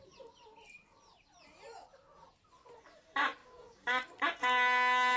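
Chickens clucking for the first few seconds. Then a Sundanese tarompet, a wooden shawm blown through a reed made from a chicken-feather quill, sounds three short test blasts and, near the end, settles into a loud steady held note. The instrument has gone long unplayed and is being tested.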